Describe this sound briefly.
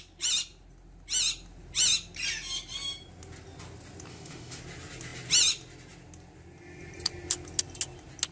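Indian ringneck parakeet calling.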